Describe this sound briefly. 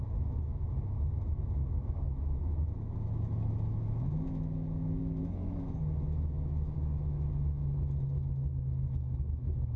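1956 Chevrolet pickup's engine droning steadily at cruise, heard from inside the cab.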